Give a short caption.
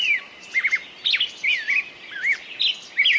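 Many small birds chirping, a busy chorus of short, quick calls.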